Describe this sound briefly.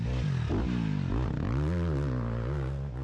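Dirt bike engines revving hard and letting off again and again, the pitch rising and falling with the throttle as the bikes climb and drop through rough ground.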